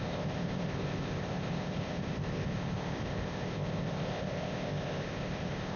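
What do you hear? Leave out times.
Steady drone heard from inside a glider's cockpit on aerotow: the tow plane's engine running ahead, mixed with airflow rushing over the canopy.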